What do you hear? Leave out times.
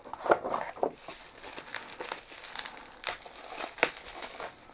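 Plastic bubble wrap crinkling and crackling as a small device is pulled out of a cardboard box and unwrapped, with many small sharp clicks.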